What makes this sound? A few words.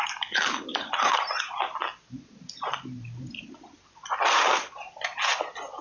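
ice chewing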